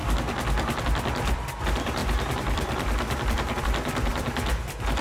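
Flamenco zapateado footwork: dense, very fast stamping of heels and toes on a stage platform, like rapid gunfire, with a regular deep pulse underneath. It breaks briefly twice, about one and a half seconds in and about four and a half seconds in.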